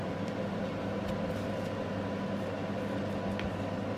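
Steady background hum, with faint clicks and rustles of a strip of plastic paint pots being lifted from a foam tray and tissue paper being moved; one sharper click about three and a half seconds in.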